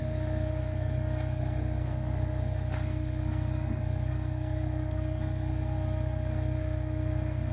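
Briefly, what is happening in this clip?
Truck-mounted hydraulic rail crane running steadily under load as its grapple swings and lowers a stick of rail, the truck engine's low rumble carrying a steady whine, with a few faint clinks.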